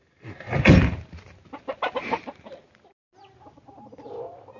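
Chicken clucking in a few short bursts, the loudest about half a second in, then quieter calls.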